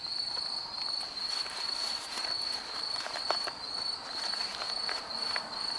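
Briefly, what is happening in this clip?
Insects trilling: one steady, unbroken high trill.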